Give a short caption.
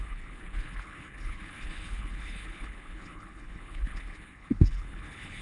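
Wind buffeting the microphone of a helmet-mounted camera as a downhill mountain bike runs fast over a dirt and gravel trail, with tyres crunching over the ground and the bike rattling.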